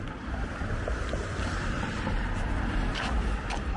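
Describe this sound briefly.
A car passing on the street.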